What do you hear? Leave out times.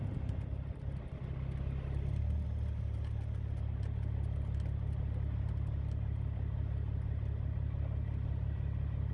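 Semi truck's diesel engine heard from inside the cab, running with a steady deep drone while the truck creeps along at low speed.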